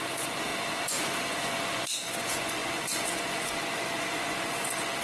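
Stainless steel implements of a Tool Logic Outdoor Companion MT-02 multitool being folded shut: about five short metallic clicks, the sharpest about two seconds in.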